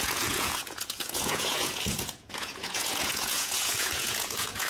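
Small clear plastic bags of diamond painting drills crinkling and rustling as they are handled and sorted, with a brief lull about two and a half seconds in.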